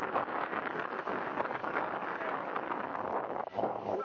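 Wind rushing and buffeting over the microphone of a camera carried on a moving bicycle, a steady noisy roar.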